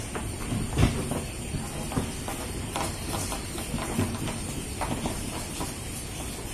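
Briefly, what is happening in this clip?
Sirohi goats' hooves knocking on a raised slatted wooden floor: scattered, irregular footsteps, over a faint steady hiss.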